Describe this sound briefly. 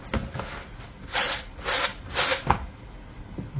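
Kitchen work with water: running water, and raw rice being washed by hand in a plastic bowl of water, grains swished and rubbed. Several sharp clatters come first.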